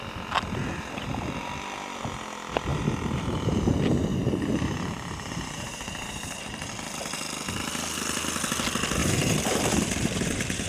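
The MBM 32 cc four-stroke petrol engine of a quarter-scale model aeroplane runs steadily as the model comes in to land and rolls out on the grass. Its pitch shifts slightly partway through, and gusty low rumbling from wind on the microphone runs underneath.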